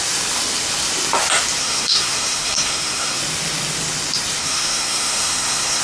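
Zucchini fritter batter frying in hot vegetable oil in a pan: a faint, steady sizzle with a few sharp pops and clicks in the first part, the loudest about one and a half seconds in.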